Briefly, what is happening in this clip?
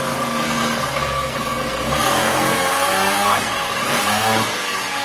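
Mini ATV's small engine revved on a roller dyno in several pulls, the pitch climbing with each one during a power run.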